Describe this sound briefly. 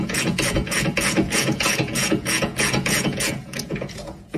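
Hand ratchet with a 19 mm socket clicking rapidly as the rear brake caliper bracket bolts are backed out.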